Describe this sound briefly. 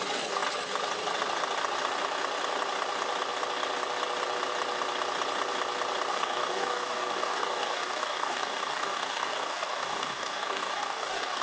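13-litre turbocharged inline-six diesel engine of a highway coach, heard close up in its open engine bay.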